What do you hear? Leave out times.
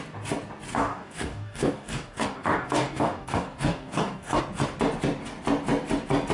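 Chef's knife mincing onion on a wooden cutting board.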